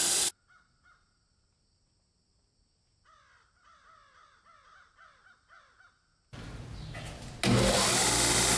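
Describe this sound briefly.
Bench belt sander running steadily with a steel tube being sanded against the belt.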